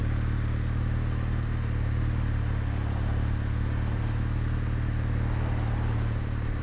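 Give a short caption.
Kawasaki W800's air-cooled parallel-twin engine running on the road, picked up from the handlebars.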